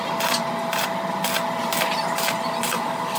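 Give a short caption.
Stick (arc) welding on galvanized square steel tube: the arc crackles and sputters continuously, with a steady hum underneath.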